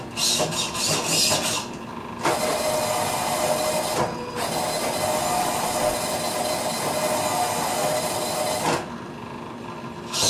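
Small motors in a 3D-printed droid head whirring as they nod it and turn the dome on its ring gear. There are several short whirs first, then a steady longer run with a faint whine, then a few more short whirs near the end.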